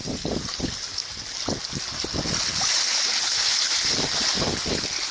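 Wind buffeting the microphone in uneven gusts over the wash of lapping water; the water's hiss grows brighter for a couple of seconds in the middle.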